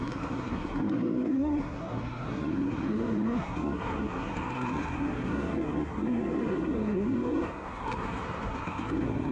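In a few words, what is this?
dirt bike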